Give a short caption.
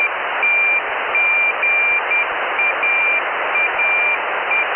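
Morse code (CW) telemetry beacon from the Jugnu nanosatellite, heard through a radio receiver.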